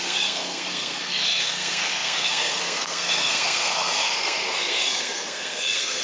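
Outdoor tree-canopy ambience: a steady hiss with small birds chirping again and again in short, arched notes.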